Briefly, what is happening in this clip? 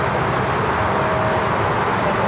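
Steady road traffic noise.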